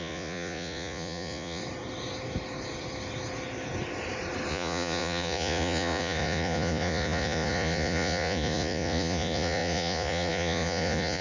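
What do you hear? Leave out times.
Model aircraft engine running steadily, with wind buffeting the microphone.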